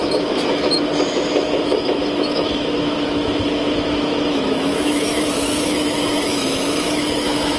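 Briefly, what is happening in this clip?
Scale RC Liebherr 960 SME hydraulic excavator running, a steady hum with mechanical whirring as its tracks drive it onto a low-loader trailer.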